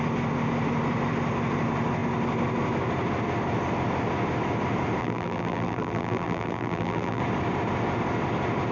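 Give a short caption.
Diesel passenger train standing at the platform with its engine running.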